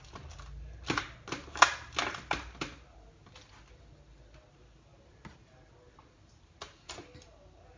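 Kitchen clatter from a pork steak being put into a baking pan: a quick run of about half a dozen sharp clicks and knocks between one and three seconds in, then a few fainter taps.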